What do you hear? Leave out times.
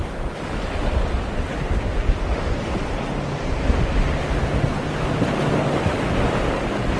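Triple Yamaha outboard engines on a center-console boat running at speed, a steady drone under the hiss of spray and wake, with wind buffeting the microphone.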